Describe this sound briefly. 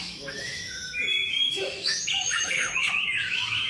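White-rumped shama singing loudly and continuously: a varied run of clear whistles, rising and falling glides and rapid chattering notes.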